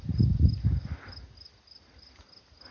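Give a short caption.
Insect chorus in the grass.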